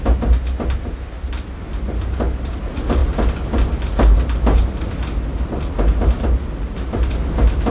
BLOWING IN THE WIND - LOFOTEN - Nesje, 8360 Bøstad, Norvège - BLOWING IN THE WIND - LOFOTEN
CABANE AVEC TOLE DE TOIT ARRACHÉe DANS LE VENT ET LA PLUIE.
SD MixPre6II + DPA4041 dans Cinela PIA2 + GEOPHONE